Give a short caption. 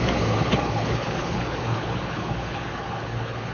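Case JX100 MaxPro tractor's diesel engine running steadily as the tractor pulls a land roller over tilled soil.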